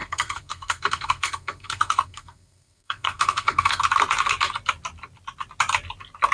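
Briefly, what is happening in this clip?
Typing on a Wombat Ginkgo Pro mechanical keyboard with brown switches.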